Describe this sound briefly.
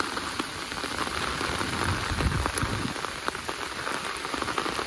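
Steady rain falling and pattering on surfaces, a dense even hiss.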